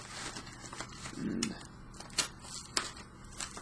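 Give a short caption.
Razor blade slitting open a mailed package, with faint scattered scrapes, clicks and tearing of the packaging.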